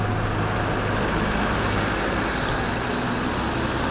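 A motor vehicle's engine running with road noise: a steady low hum under a wash of noise that swells a little in the middle and eases near the end.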